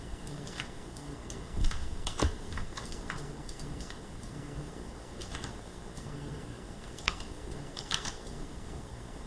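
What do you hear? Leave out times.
Computer keyboard keys and mouse buttons clicking at irregular intervals, a few taps at a time, as someone works at a computer.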